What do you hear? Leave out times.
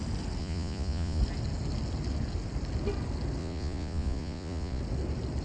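The Merced River flowing: a steady rushing noise with a low rumble beneath it.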